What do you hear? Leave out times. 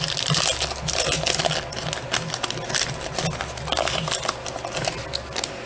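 Shiny foil wrapper of a Bowman Chrome card pack crinkling and tearing as it is opened by hand.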